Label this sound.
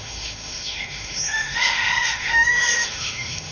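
rooster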